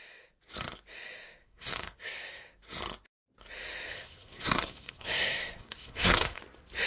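A sleeping person's loud, heavy breathing: a run of drawn-out breaths in and out, some ending in snorts. It grows louder about three and a half seconds in.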